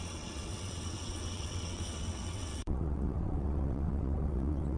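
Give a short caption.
Steady in-flight noise aboard an Airbus A320neo airliner. First a bright, airy hiss with a faint steady hum in the lavatory.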